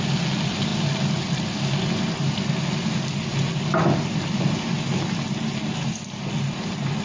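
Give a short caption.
Sliced onions, cherry tomatoes and garlic sizzling in oil in a frying pan: a steady hiss with occasional sharp pops.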